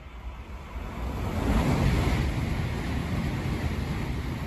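Tokaido Shinkansen bullet train passing through the station at speed on the non-stop main track. A rush of air and wheel noise swells as the nose arrives about one and a half seconds in, then stays loud as the cars stream past.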